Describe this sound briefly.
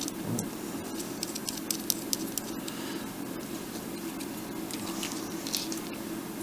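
Solder fume extractor fan running with a steady hum. Over it come light, scattered clicks and taps of small parts being handled, the circuit board, its heatsink, brass standoffs and screws.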